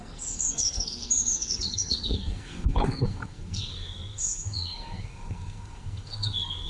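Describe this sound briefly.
Several birds chirping and calling, with short falling whistles and warbles overlapping one another.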